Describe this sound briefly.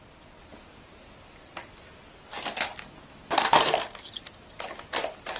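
Paper and card rustling and crinkling in irregular bursts as a cat paws and bites at a paper beckoning-cat card.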